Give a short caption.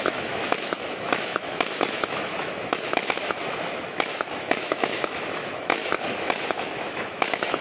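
Fireworks display.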